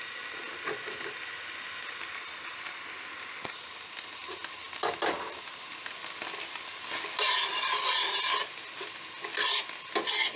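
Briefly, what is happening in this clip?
Ground chicken with onion, tomato and peppers frying in a stainless steel skillet, stirred with a metal spoon.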